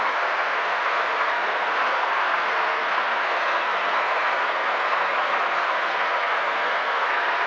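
Mountain stream flowing over rocks: a steady, even rush of water, more hiss than rumble.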